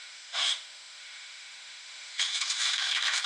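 A crinkly foil sheet being peeled off the top of a cake. There is a brief rustle about half a second in, then continuous crinkling and crackling from a little past halfway.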